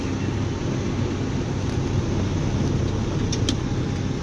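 Steady low rumble of a car's engine and road noise heard inside the cabin as it drives slowly through flood water on a street, with a wash of water noise under it. A couple of faint clicks come about three and a half seconds in.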